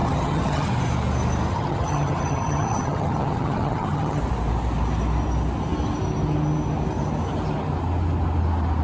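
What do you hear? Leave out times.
Steady road traffic on a wide city road: cars and a bus passing.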